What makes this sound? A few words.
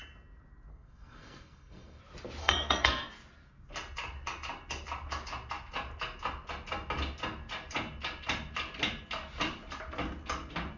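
hydraulic press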